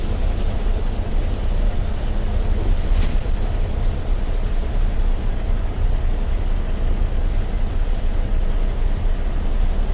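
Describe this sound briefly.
Ashok Leyland diesel bus engine running under way with road and rattle noise, heard loud and steady from inside the cabin.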